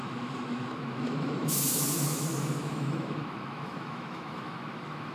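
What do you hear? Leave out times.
Inside a moving passenger train.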